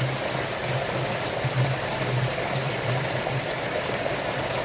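Rainwater rushing down a downpipe made of joined clear PET plastic bottles, a steady watery rush. A low hum comes and goes over the first three and a half seconds.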